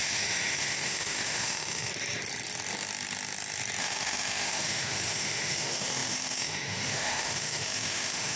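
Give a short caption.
Metalworking machinery running in a workshop.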